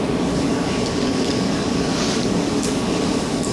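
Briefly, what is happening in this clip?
A marker writing on a whiteboard, its strokes heard as a few faint short squeaks over a steady low background rumble in the room.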